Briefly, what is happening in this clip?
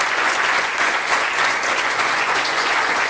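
A roomful of people applauding.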